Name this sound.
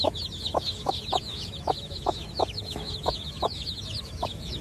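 chicks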